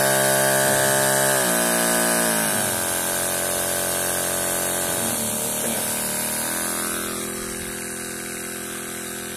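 Battery-powered pump of an electric knapsack sprayer running with a steady whine, its pitch dropping in steps several times as the speed potentiometer is turned down, over the hiss of spray from the lance nozzle.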